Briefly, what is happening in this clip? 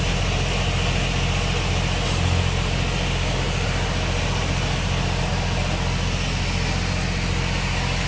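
Heavy machine engine idling steadily, a low, even hum that never changes speed.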